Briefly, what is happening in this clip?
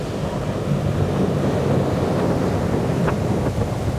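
Wind buffeting the microphone over breaking surf.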